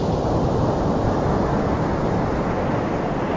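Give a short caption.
Low surf breaking and washing up a flat sandy beach.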